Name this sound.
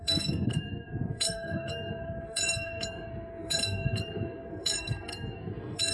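crossing bell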